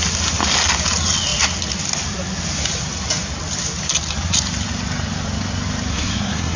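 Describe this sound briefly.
Steady low rumble with a hiss above it, broken by scattered short sharp clicks and rustles.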